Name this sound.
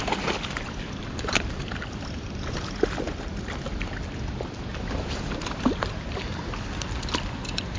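wind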